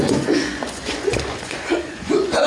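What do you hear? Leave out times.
Laughter and short, hiccup-like vocal sounds.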